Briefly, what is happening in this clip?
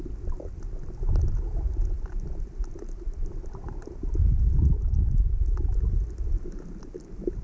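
Water rushing and sloshing around an underwater camera.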